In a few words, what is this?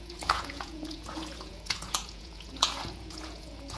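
hands mixing meat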